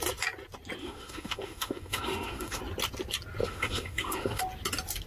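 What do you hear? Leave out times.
Close-up eating sounds: chewing and mouth noises, mixed with scattered short clicks and clinks of metal spoons against glass bowls and dishes.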